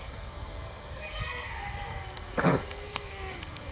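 A small child's high, drawn-out wordless cries, sliding down in pitch and then held, with a short thump about two and a half seconds in.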